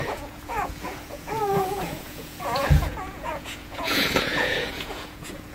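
Newborn working kelpie puppies squeaking and whimpering faintly while nursing, a few short wavering cries spread through, with one soft thump about two and a half seconds in.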